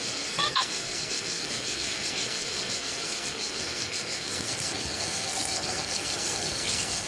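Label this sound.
animal calls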